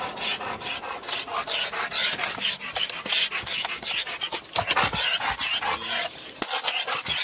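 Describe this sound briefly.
Black German Shepherd panting hard in quick, steady breaths, close up inside a car's cargo area, with a few sharp knocks along the way.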